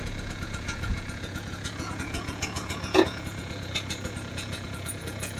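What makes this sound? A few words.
motorcycle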